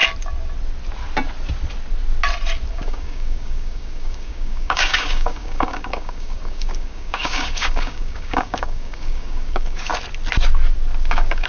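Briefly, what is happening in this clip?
Spoon scooping and spreading moist ground-beef filling over tortillas in a casserole dish: irregular soft scrapes and squishes with a few light clinks against the dish.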